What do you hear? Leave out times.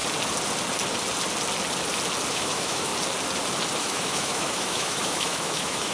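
Steady rain falling, a dense even hiss with an occasional louder drop ticking.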